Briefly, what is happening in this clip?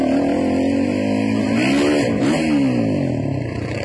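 Freestyle motocross dirt bike engine revving as the bike runs across the arena and up to a jump ramp, the engine note wavering up and down.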